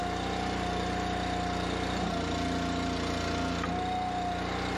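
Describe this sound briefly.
Single-cylinder Honda GX engine of an Eastonmade ULTRA log splitter running at a steady speed just after a cold start, with a few light knocks over it.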